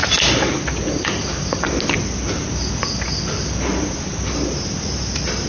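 Small clicks and taps of handling a metal USB adapter with a key-ring chain and fitting a micro-USB plug into it, a few sharp ones in the first two seconds and fainter ticks after, over a steady high-pitched background drone.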